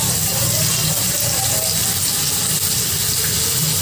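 Finely chopped onions sizzling steadily in hot oil in a pan, with an even frying hiss.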